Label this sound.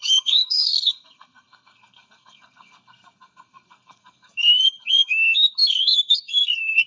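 magpie-robin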